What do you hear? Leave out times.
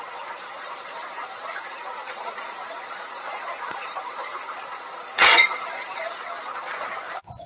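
A .177 airgun shot into steel food cans.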